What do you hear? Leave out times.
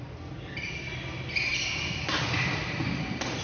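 Badminton rally in a large sports hall.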